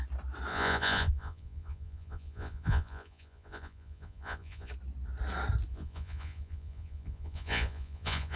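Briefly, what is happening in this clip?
A person breathing heavily close to the microphone, with scattered clicks and rustling of handling.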